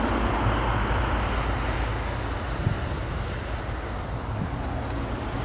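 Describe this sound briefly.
Traffic passing on a snowy highway, the tyre and engine noise of each vehicle swelling and fading, with wind on the microphone.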